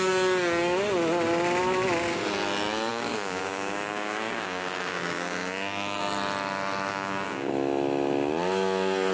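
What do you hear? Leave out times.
High-revving drag-racing motorcycle engine.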